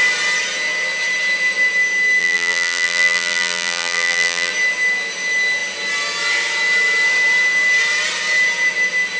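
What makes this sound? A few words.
toy drone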